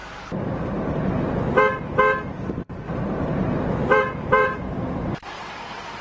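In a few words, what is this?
car horn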